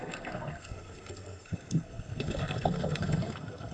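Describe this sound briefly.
Underwater scuba breathing picked up by the camera: exhaled bubbles from a regulator gurgling and rumbling in swells, with a few brief hisses.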